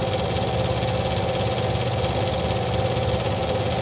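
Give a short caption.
A steady mechanical whir and hum with several held tones over a hiss, unchanging throughout.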